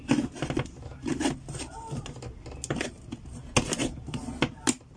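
Knife blade punching and levering through the thin tin lid of a coin-bank can, giving irregular sharp metallic clicks and scrapes as the lid is cut open by hand without a can opener.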